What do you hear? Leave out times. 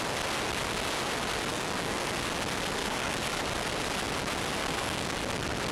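Racing kart engine running at speed, heard from an onboard camera and buried in loud, steady wind buffeting on the microphone, so the whole sound is heavily distorted.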